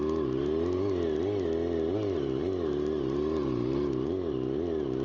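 Motorcycle engine under the rider's throttle, revving up and down in quick, even swells about twice a second as the bike is ridden in tight circles.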